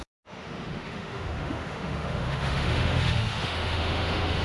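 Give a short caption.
Fast floodwater rushing and splashing as 4WD utes drive through a swollen creek crossing, their engines running underneath.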